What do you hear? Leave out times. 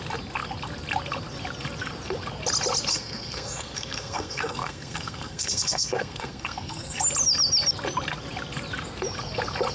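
Water trickling and splashing steadily into a small fish pond from a bamboo pipe and water wheel, set up to oxygenate the water.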